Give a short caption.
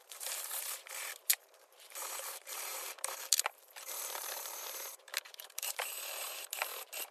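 Hand file scraping the rusty steel of a hatchet head clamped in a bench vise, in irregular strokes with short pauses between them.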